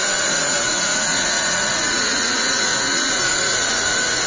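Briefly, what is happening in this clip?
Steady, loud rushing noise, even across the whole range like static, with a few faint steady high tones running through it.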